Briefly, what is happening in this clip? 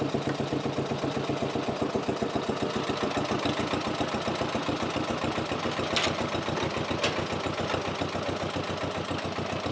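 An engine idling steadily, with a few sharp clicks now and then.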